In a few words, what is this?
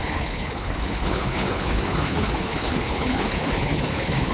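bus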